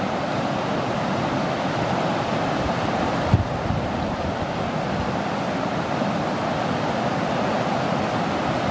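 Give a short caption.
Mountain stream rushing over rocky whitewater rapids, a steady, even rush of water.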